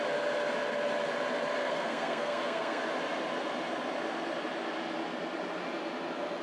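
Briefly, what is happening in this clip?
X 76500 diesel railcar running slowly past while towing two unpowered Z 55500 electric units.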